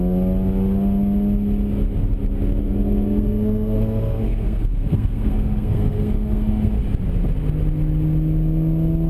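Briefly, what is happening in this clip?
Mazda RX-7's two-rotor rotary engine heard from inside the cabin under hard track driving.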